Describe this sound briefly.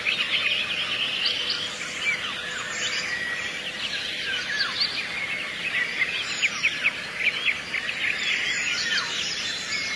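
Many small birds chirping and twittering together without pause, over a faint steady hum.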